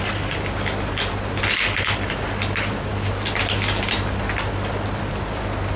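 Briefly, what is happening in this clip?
Steady rain over a low, even hum.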